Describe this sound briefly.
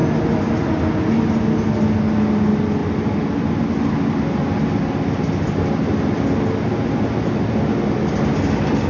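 Cabin sound of a moving 2015 Gillig 29-foot hybrid transit bus: its Cummins ISB6.7 diesel and Allison hybrid drive running over road noise, the drive tones shifting slowly in pitch with speed.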